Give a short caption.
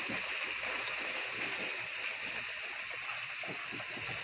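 Hot oil sizzling steadily as fish fillets fry in a skillet.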